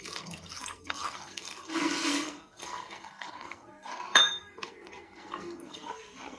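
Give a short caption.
Water poured slowly from a glass into gelatin powder in a plastic bowl and stirred in with a plastic spoon, with irregular scraping and light knocks.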